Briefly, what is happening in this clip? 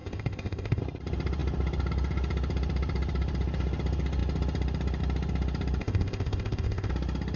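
Ground-screw drilling rig on a Bobcat compact track loader, running hard into rocky ground: the loader's diesel engine drones steadily under a fast, continuous hammering chatter from the drill head. The sound shifts briefly a few times.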